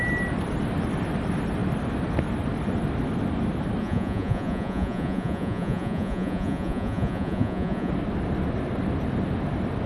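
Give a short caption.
Steady outdoor background noise, heaviest in the low end with a faint high hiss, like wind and rooftop machinery.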